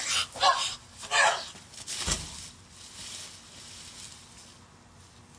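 Stunt performers' short, hard vocal grunts of effort in a staged fight, four in quick succession, then one dull thud of an impact about two seconds in.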